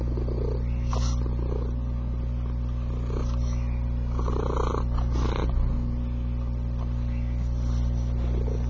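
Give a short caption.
Domestic cat purring steadily, right against the microphone.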